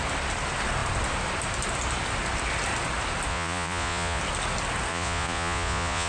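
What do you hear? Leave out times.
Light rain falling on trees and leaves: a steady hiss with scattered individual drops ticking.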